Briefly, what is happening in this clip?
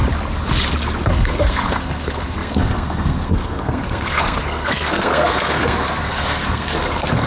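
Lake water lapping and splashing close against the hull of a capsized canoe, with irregular small splashes and wind on the microphone at water level.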